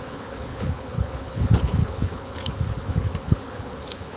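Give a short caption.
Honeybees buzzing around an open hive, a steady hum.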